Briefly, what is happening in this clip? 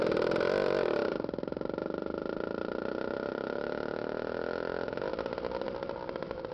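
Small engine of a motorized bicycle running under way with a fast, even buzz.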